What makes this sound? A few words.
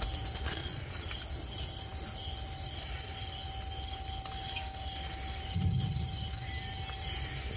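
cow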